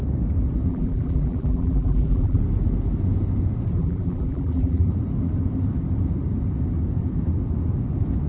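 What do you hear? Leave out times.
Steady rumble of an Airbus A321neo's engines and airflow inside the cabin during takeoff and climb-out.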